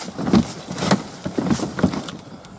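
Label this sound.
golf cart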